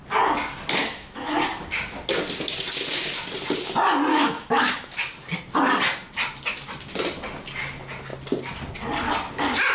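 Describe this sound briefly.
Two small poodles play-fighting, with rapid runs of short barks and growls.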